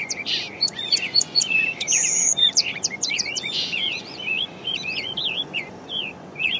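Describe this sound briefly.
Birds chirping and calling in quick, overlapping bursts, with a steady low hiss of background noise underneath.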